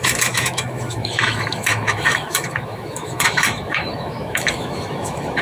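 Small metal clicks and clinks in a few short clusters: a round multi-size spoke wrench knocking against the spoke and its nipple as its slots are tried for fit. A low steady hum lies underneath.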